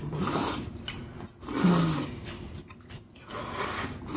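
Someone slurping noodles in spicy soup: three noisy slurps about a second and a half apart.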